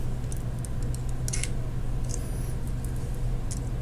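Small metallic clicks and scrapes of jewellery pliers gripping and wrapping wire around a leather cord end, a few separate ticks with a short scrape about one and a half seconds in and a thin wavering squeak a little past halfway, over a steady low hum.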